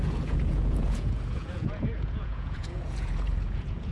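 Wind on the microphone aboard a sportfishing boat at sea, over a steady low hum from the boat and the wash of open-ocean water.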